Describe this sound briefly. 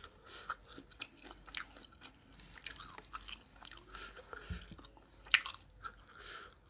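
Close-miked chewing and crunching of a spicy horseshoe crab egg salad with shredded raw vegetables, many short crisp crunches, with metal fork and spoon clicking against a metal tray.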